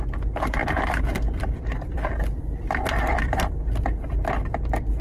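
Irregular clicks and short scraping rustles of wiring and plastic dash trim being handled, as a USB charger's wire leads are fed through a blank switch opening in the lower dash panel, over a steady low hum.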